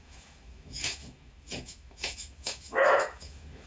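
Curved grooming scissors cutting a dog's long tail fur: a handful of short, crisp snips spread over a few seconds.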